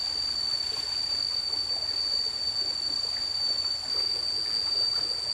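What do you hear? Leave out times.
Outdoor nature ambience: a steady high-pitched drone throughout.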